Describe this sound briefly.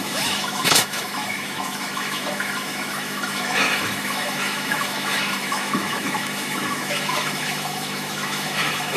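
Reef aquarium water circulating.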